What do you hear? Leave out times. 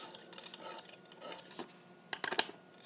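Lansky medium-grit hone on its guide rod being stroked along a clamped knife edge: repeated light scraping of stone on steel, with a few sharper clicks as the hone meets the blade, over a faint steady hum.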